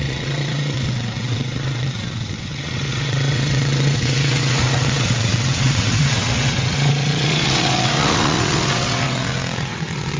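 A quad ATV's engine running as the ATV drives through a muddy pond, growing louder as it approaches, with the hiss and splash of water spray from the wheels from about three and a half seconds in.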